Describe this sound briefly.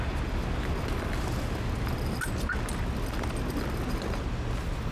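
Outdoor car-park background: a steady low rumble.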